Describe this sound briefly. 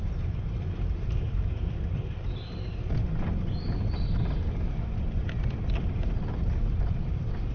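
Steady low rumble of a bicycle ride, wind and tyre noise, with a few short high chirps and a couple of sharp clicks.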